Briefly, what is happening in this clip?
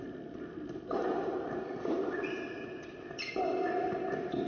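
Tennis rally in an echoing indoor hall.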